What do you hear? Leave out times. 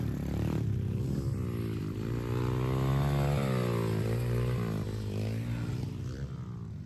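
Small pit bike engines revving on a dirt track, their pitch rising and falling over and over as the riders work the throttle through the turns and jumps.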